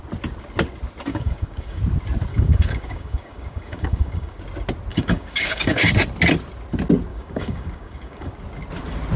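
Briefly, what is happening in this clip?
Handling noise of interior trim work: scattered clicks and knocks of plastic trim and a cable being pushed into the floor channel, with dull low bumps.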